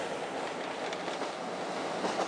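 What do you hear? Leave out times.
Diesel railcar running along the track, heard from inside the carriage: a steady running noise with the wheels clicking over rail joints.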